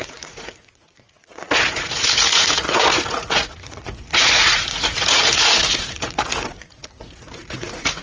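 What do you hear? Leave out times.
Foil packs of 2021-22 Panini Prizm basketball cards being torn open, their wrappers crinkling, in over a dozen separate bursts with short pauses between them.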